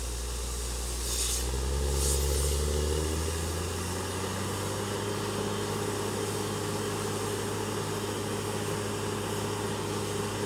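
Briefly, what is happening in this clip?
Engine of a truck-mounted borewell drilling rig running steadily.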